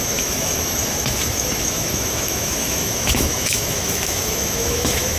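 Steady high-pitched insect chorus from the forest, with a few footsteps on stone steps, two sharp ones close together about halfway through.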